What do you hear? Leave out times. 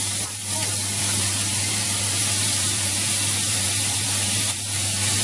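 Sliced onions sizzling hard in hot oil in a frying pan while fish sauce and sugar cook down into a sauce: a steady, loud hiss that dips briefly a few times.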